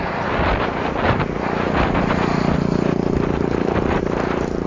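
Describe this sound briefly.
Wind rushing over the microphone of a moving bicycle.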